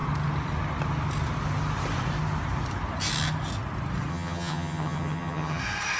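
A motor vehicle's engine runs steadily with a low hum under road noise. About five and a half seconds in it cuts off and a different, higher sound with thin steady tones begins.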